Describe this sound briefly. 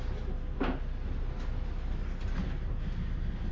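Forklift loading wooden crates into a truck trailer.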